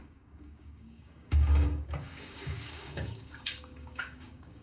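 A sudden thump about one and a half seconds in, then a sink tap running for about two seconds, followed by a couple of light clicks.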